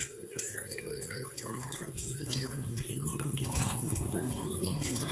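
Motorcycle-with-sidecar tricycle engine running and coming closer, a low pulsing rumble that grows steadily louder from about one and a half seconds in. Scattered light clicks and ticks throughout.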